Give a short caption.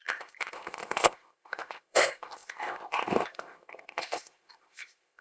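Irregular knocks, clicks and rustling from people shifting in leather armchairs, with a ceramic mug set down on a table.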